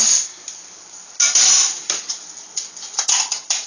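Aerosol can of silicone mold release spraying a short burst into a metal candle mold. It is followed by a run of light metallic clinks and knocks as the can and the mold are handled and set down.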